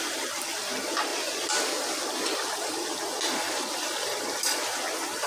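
A metal fork clicking and scraping against a nonstick karahi as it picks the skins off softened tomatoes in oil: a handful of light, irregular clicks over a faint steady hiss.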